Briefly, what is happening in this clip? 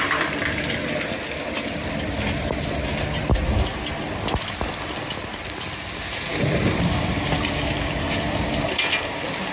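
Dried raisins pouring from a plastic sack into a metal pot.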